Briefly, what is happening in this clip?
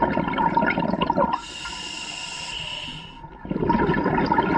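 Scuba regulator breathing underwater.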